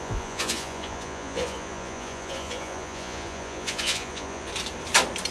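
Metal grill tongs clicking and scraping against the Weber kettle's cooking grate and an aluminium foil pan as cooked chicken legs are lifted off. It is a scattered handful of sharp clacks, the loudest a little past four and a half seconds in.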